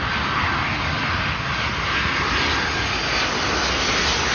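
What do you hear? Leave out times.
Ryanair Boeing 737 jet airliner on final approach, its engines growing steadily louder as it comes closer.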